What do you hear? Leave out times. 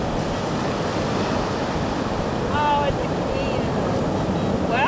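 Ocean surf breaking and washing up the beach, a steady rush throughout.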